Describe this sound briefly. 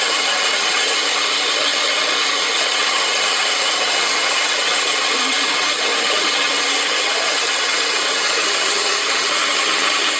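A four-spindle CNC router's spindle running at speed with its bit cutting a wood panel: a steady, unbroken machining noise of the motor and the rasp of the bit in the wood.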